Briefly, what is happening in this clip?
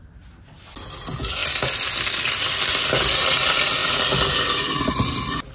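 Food frying in a hot pan.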